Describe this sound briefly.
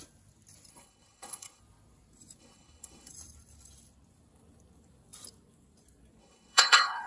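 Metal tongs shifting glowing charcoal briquettes and ogatan binchotan in a Weber kettle grill: light clinks and knocks of the coals.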